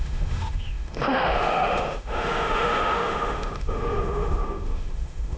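A person breathing heavily: a sharp, loud breath about a second in, then long airy breaths with two short pauses.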